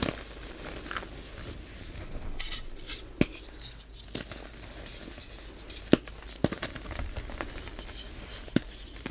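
Gym chalk blocks and soft reformed chalk pieces crushed in the hands: a dry crumbling and crackling, with several sharp snaps as pieces break apart.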